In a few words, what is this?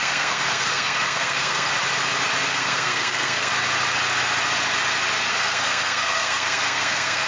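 motorcycle engine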